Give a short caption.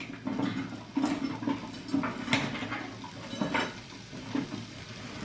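Water running, with irregular knocks and clatter.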